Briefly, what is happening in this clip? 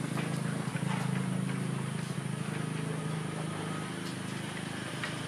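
A steady low machine-like hum that fades slowly, broken by a few sharp knocks.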